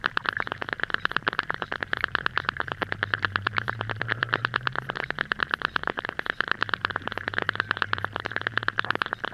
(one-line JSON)
{"title": "Kelmė, Lithuania, underwater rhythms", "date": "2019-07-23 13:15:00", "description": "underwater recording in city's pond", "latitude": "55.63", "longitude": "22.94", "altitude": "114", "timezone": "Europe/Vilnius"}